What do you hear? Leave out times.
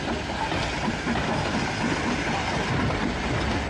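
Steam-hauled passenger train rolling past, the coach wheels clattering over the rail joints with a steady hiss of steam.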